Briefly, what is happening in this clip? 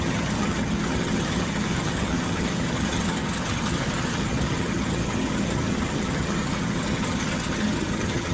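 Portable band sawmill's small gasoline engine idling steadily, with an even, unbroken hum.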